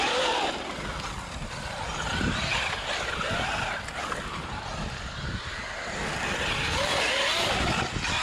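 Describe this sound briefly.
Traxxas UDR electric RC desert truck driven hard off road: its electric motor whines, rising and falling in pitch with the throttle, over rumbling tyre, ground and wind noise.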